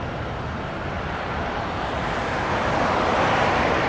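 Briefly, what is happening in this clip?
Jet airliner engine noise.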